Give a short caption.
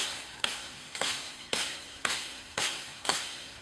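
Hatchet chopping into a green poplar branch: sharp strikes, first a few in loose groups.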